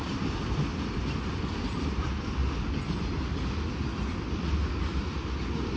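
Norfolk Southern freight train's cars rolling past, boxcars and then tank cars, making a steady low rumble of wheels on rail.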